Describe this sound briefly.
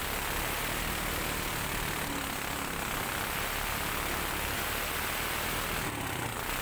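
Engine of a small fibreglass 'trứng vịt' speedboat running steadily at speed, driving the boat through water hyacinth.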